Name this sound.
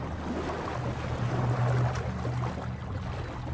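water splashing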